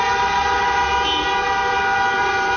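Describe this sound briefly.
Many car horns honking at once in long, overlapping blasts of different pitches, a protest horn chorus that goes on without a break, the mix of horns shifting as some stop and others join.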